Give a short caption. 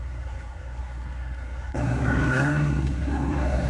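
Car on the move, a steady low rumble of engine and road noise.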